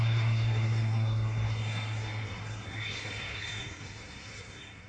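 A steady low droning hum with a thin high whine above it, fading away over the last few seconds.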